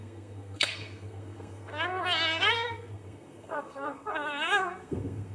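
Rose-ringed (Indian ringneck) parakeet vocalising: a quavering pitched call about one and a half seconds in, then a few shorter calls that bend up and down near the end. Two sharp clicks come at the start and about half a second in.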